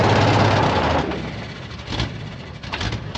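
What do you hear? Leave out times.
Ford 300 straight-six in a Jeep J-10 pickup revving in repeated bursts while the rear tires spin and spray gravel and dirt.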